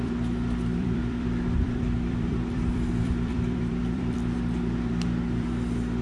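Steady low mechanical hum of a motor running in the background, with a few faint small ticks.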